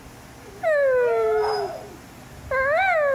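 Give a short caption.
A basenji's howling vocalizations.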